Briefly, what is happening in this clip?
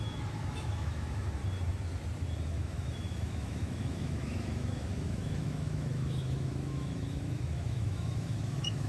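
Street traffic of motor scooters riding past, a steady rumble of small engines and tyres.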